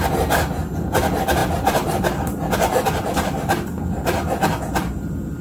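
Kitchen knife finely mincing strips of lemon peel on a wooden cutting board: a quick, steady run of knife taps on the board, several a second, that stops about five seconds in.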